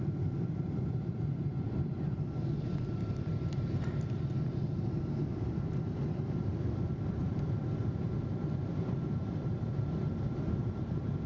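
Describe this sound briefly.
Boeing 777-200 cabin noise during the climb after takeoff: the steady deep rush of the engines and airflow heard from a window seat over the wing, with a thin steady whine above it.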